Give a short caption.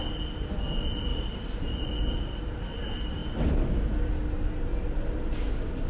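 Subway train at a station platform.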